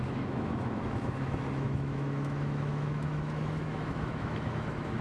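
Lotus Elise's four-cylinder engine heard from inside the cabin under acceleration on a race track, its steady note rising gradually in pitch, with road and wind noise underneath.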